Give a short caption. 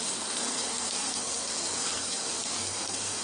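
Beef burger patties and potato wedges sizzling steadily on a gas grill, with a few faint ticks.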